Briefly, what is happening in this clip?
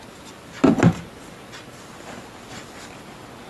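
Hard plastic packaging being handled by hand.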